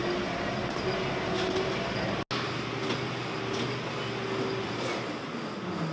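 Stair-climber machine running, its motor-driven revolving steps rumbling and clattering steadily under a person's climbing footfalls. The sound drops out for an instant about two and a half seconds in.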